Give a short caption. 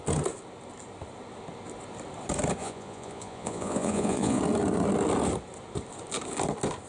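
A box cutter slitting the packing tape along the seam of a cardboard box.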